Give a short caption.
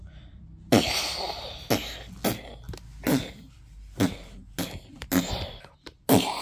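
Mortar fire and explosions imitated with the mouth.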